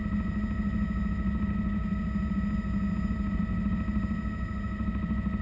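Bell 206 JetRanger helicopter in flight, heard from inside the cockpit: its turbine and rotor run steadily, a whine at a few pitches over a low rumble.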